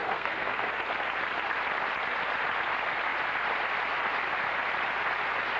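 Large theatre audience applauding, a steady even clapping that holds throughout.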